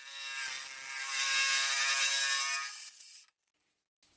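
Small milling machine running with a steady whine while a helical end mill cuts a pocket in a metal block. The sound cuts off suddenly about three and a half seconds in.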